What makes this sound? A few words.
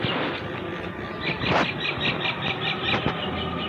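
bird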